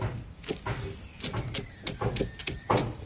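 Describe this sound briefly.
Large knife chopping green vegetable stalks on a thick wooden chopping board.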